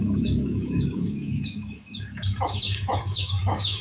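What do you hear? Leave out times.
Bird chirping: faint scattered notes.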